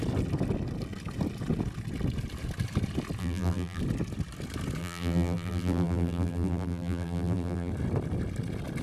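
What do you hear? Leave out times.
Water pouring from a hose into a stone basin: a continuous splashing gush.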